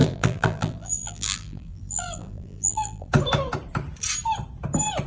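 Seven-week-old basset hound puppy whimpering in short, high, falling cries, with scattered sharp clicks between them.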